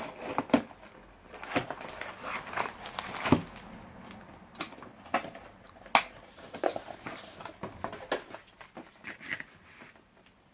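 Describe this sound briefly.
Cardboard packaging being opened and handled, with plastic wrapping crinkling.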